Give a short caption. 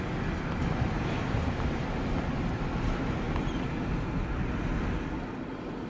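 Steady road and wind noise inside a moving vehicle's cabin: tyres and engine rumbling.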